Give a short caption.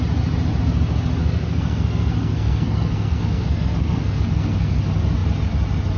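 1932 Ford roadster's flathead V8 running at a steady cruise, with road and wind noise, heard from the driver's seat.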